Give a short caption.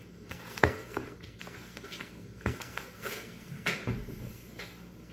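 Chunks of dry starch being bitten and chewed close to the microphone: irregular crunches and squeaks.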